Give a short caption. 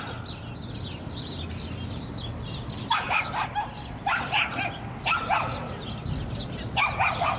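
A dog barking in short, high-pitched bursts.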